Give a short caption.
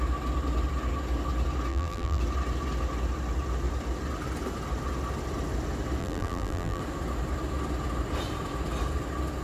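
Diesel-electric freight locomotives idling at low speed, with a deep steady rumble and a steady high whine above it, and a few faint clicks.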